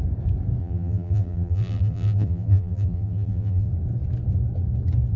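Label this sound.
car engine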